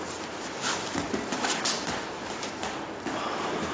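Two grapplers shifting their bodies on a gym mat: irregular scuffs, taps and clothing rustle, busiest in the middle.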